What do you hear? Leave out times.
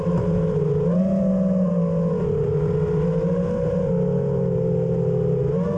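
FPV racing quadcopter's motors and propellers whining, heard close up from on board. The pitch holds fairly steady with small wobbles.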